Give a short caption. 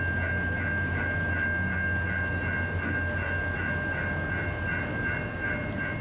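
VIA Rail passenger train passing close by, its wheels clacking over the rails.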